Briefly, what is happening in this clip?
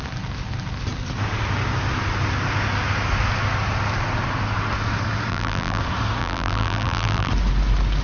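Steady rain falling, a soft hiss over a low rumble.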